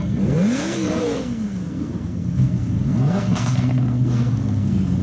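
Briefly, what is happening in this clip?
Lamborghini V10 supercars idling.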